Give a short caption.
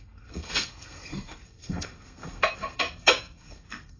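Kitchen dishes and utensils being handled.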